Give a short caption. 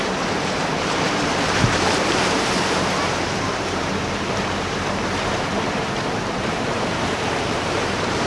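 Wind on the microphone and surf washing in a steady rush.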